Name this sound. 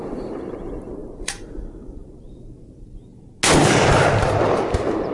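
rifle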